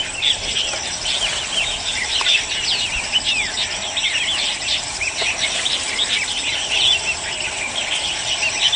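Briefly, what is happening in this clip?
Outdoor hillside ambience: a steady high insect drone under many short bird chirps.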